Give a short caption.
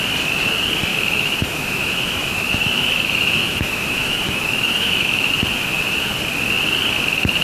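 Dense night chorus of small calling creatures: a continuous high-pitched trill that wavers gently and evenly.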